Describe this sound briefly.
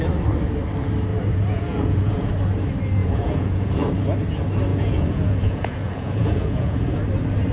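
Outdoor field ambience of a vintage base ball game: a steady low rumble with scattered distant voices of players and spectators.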